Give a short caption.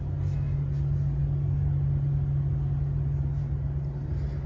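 A steady low mechanical hum with a rumble beneath it, with a few faint clicks scattered through it.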